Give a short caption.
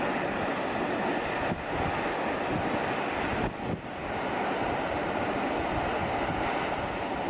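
Freight train of container wagons rolling past on the line below.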